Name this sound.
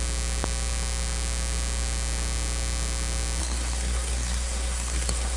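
mains hum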